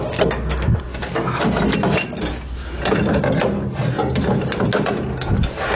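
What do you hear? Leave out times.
Caster and its foot-pedal assembly being twisted and fidgeted into the steel base of a Ridgid R4512 table saw: irregular scraping and rubbing of metal on metal, with many sharp knocks and clicks.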